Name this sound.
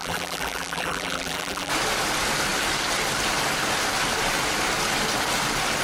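rain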